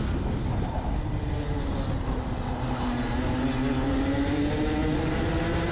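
Rotax Max 125cc two-stroke kart engine heard onboard at race pace. Its revs drop as the kart slows for a corner, then climb steadily again on the exit.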